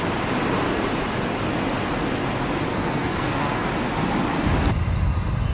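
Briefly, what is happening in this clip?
Jet airliners on final approach, heard from the ground. First a steady broad jet roar with a faint high engine whine from an MD-80-series jet with rear-mounted engines.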